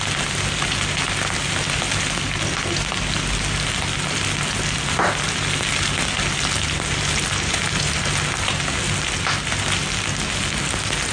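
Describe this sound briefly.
Pork belly and sliced red onions sizzling in a wok.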